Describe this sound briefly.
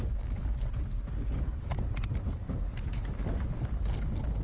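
Wind buffeting the microphone of a camera riding on a moving mountain bike, a steady deep rush, with many small clicks and rattles from the bike over rough trail.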